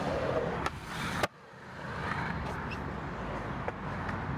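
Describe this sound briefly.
Skateboard wheels rolling on smooth concrete, with sharp clacks of the board popping and landing.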